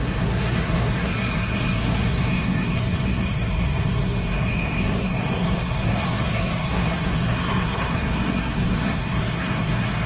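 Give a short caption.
XLPower radio-controlled helicopter in flight: its rotors and drive running steadily, a low hum with a higher whine, the pitch shifting slightly as it moves around the sky.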